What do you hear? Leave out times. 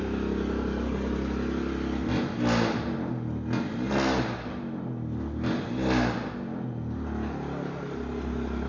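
Volkswagen Polo with a decat and catback exhaust idling.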